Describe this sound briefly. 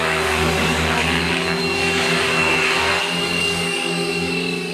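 Two electric 700-size RC model helicopters (Gaui X7) hovering overhead.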